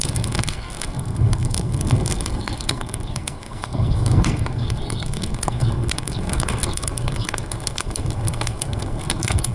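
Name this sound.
fire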